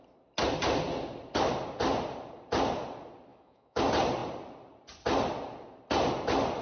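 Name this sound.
rifle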